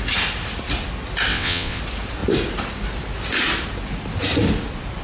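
A small puppy climbing a staircase one step at a time, with about five faint, soft sounds roughly a second apart as it heaves itself up.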